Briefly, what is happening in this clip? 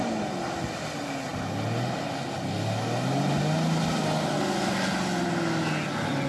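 A 4x4's engine revving hard in low range as it pushes through soft mud and muddy floodwater, keeping momentum with high revs.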